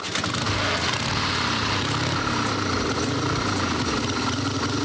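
1928 Harley-Davidson JD's F-head V-twin engine fires about a quarter second in and keeps running steadily, started after its clutch was reinstalled, tightened and adjusted.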